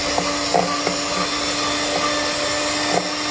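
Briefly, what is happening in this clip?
Electric hand mixer running steadily, its beaters whipping egg whites in a stainless steel bowl.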